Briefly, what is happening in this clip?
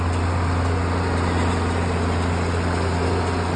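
John Deere 4430's six-cylinder turbo diesel running steadily under load, pulling a round baler that is picking up and baling hay.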